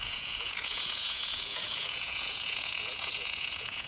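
Slices of spam frying in a small frying pan over a campfire: a steady sizzling hiss sprinkled with small pops and spits of fat. It is loudest about a second in, as fresh slices go into the hot pan.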